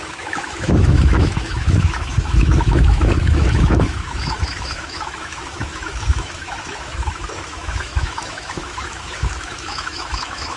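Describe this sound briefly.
Shallow stream trickling over rocks, a steady faint wash of water.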